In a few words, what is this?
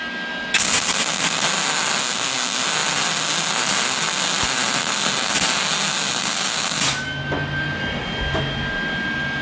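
MIG welder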